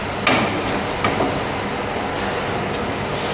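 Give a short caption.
Handling noise from a conveyor belt being fitted onto a needle detector's conveyor frame.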